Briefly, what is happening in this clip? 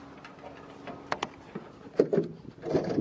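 Handling noise as a Jeep Wrangler TJ's hood is unlatched and lifted: an irregular run of clicks and knocks with stretches of rustling in between.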